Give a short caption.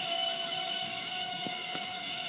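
SteamMaker CupDrone, a small Arduino-based quadcopter, in flight: its motors and propellers make a steady high whine with a hiss over it.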